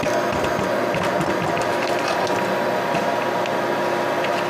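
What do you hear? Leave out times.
Kelant Combat S500 resin printer's Z-axis stepper motor running steadily as it lowers the build plate into the vat during homing, a hum of several held tones.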